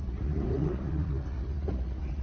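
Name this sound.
car engine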